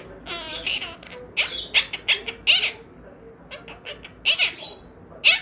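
Quaker parrot chattering: quick bursts of short, high chirps and squawks, with a brief lull about midway.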